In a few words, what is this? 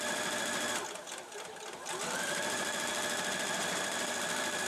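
sewing machine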